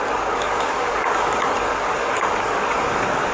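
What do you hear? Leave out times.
A few faint, separate clicks of a computer mouse over quiet room hiss.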